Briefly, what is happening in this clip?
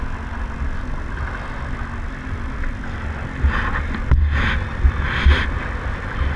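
Low rumble and wind buffeting on the microphone of an action camera on a jet ski idling on open water, with water gurgling against the hull.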